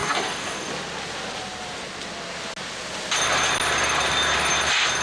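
Steady rushing noise of a house fire scene, burning structure and fire apparatus blending into one low rumble and hiss. About three seconds in it cuts abruptly to a louder rush with a thin, steady high whine over it.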